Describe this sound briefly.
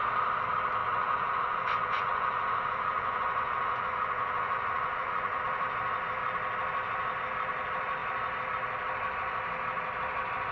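Model diesel locomotive's sound decoder playing a steady diesel engine drone as the locomotive moves at slow switching speed.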